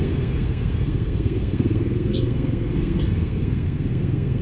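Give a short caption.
Steady low rumble of motor scooter traffic: the rider's own small scooter and the motorbikes around it running at low speed.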